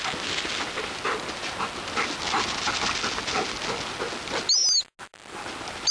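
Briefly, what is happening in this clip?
Gundog whistle blown in short pips.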